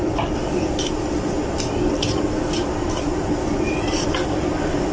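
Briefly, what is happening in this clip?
A silicone spatula stirring a dry flour mix in a bowl.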